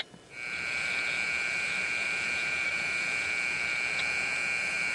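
Diesel locomotives idling, heard as a steady high-pitched whine over a low rumble, which starts just after a short click about half a second in.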